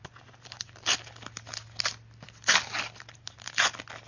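Foil wrapper of a Panini trading card pack being torn open and crinkled by hand: a string of short tearing and crinkling rustles, about half a dozen, loudest near the middle.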